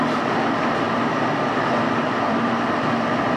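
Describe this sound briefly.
Servo SE1640 engine lathe running under power, its 7.5 HP drive and spinning chuck making a steady mechanical hum with a faint steady whine.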